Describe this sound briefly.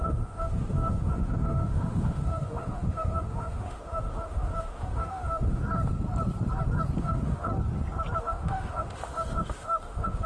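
Many Canada geese honking without a break, their short calls overlapping, over a low wind rumble on the microphone.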